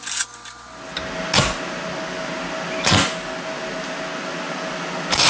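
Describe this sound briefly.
Corded angle grinder running at full speed, a steady high whine with hiss as it cuts steel held in a vise.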